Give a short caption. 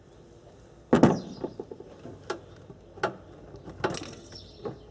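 Hand-work clicks and knocks as a cone air filter's clamp is undone and the filter pulled off a car's intake pipe.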